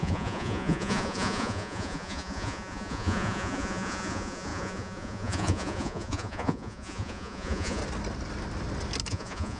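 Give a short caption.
Sheet-metal household appliances, a stove among them, scraping across a steel pickup bed and banging as they are shoved off onto a scrap pile, with many separate clangs and knocks. Under it a vehicle engine idles steadily.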